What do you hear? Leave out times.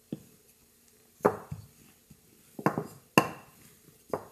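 A wooden rolling pin rolling bread dough flat on a silicone mat.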